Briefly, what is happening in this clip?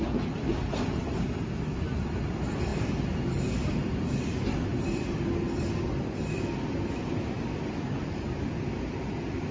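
Steady rumble of a train carriage's wheels on the rails, heard from inside the carriage as it runs through a tunnel.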